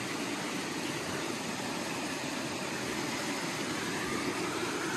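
Steady rush of flowing water, with water being swirled through a plastic gold pan during panning.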